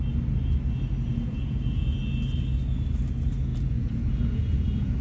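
An engine running steadily: an even low drone with no change in pitch.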